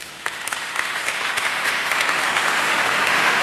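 Hall audience applauding: the clapping starts faint and scattered and builds over about two seconds to steady, full applause.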